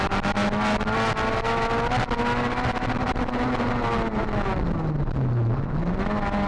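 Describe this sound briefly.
Opel Astra rally car's engine at racing speed, heard from inside the cabin: loud.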